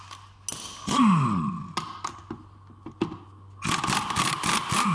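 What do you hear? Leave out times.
Metal clinks, knocks and scrapes as hand tools and an aluminium manual gearbox casing are handled on a workbench.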